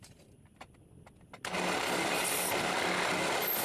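A small motor-driven power tool starts up about one and a half seconds in and keeps running steadily, after a few faint clicks.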